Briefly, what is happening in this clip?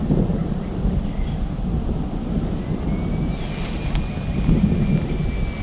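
Wind buffeting the microphone outdoors, an uneven low rumble that swells and fades.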